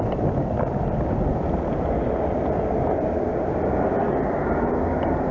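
Steady rumble of city road traffic, mixed with the noise of a bicycle rolling over rough dirt ground, with a few light clicks.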